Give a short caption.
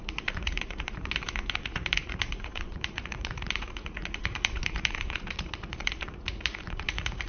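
Continuous typing on a mechanical keyboard (OwLabs Jelly Epoch, polycarbonate plate) fitted with lubed Durock Lavender switches and PBT keycaps: a dense, steady stream of keystrokes with a deep-sounding keystroke.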